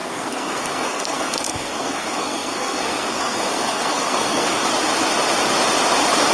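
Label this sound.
stream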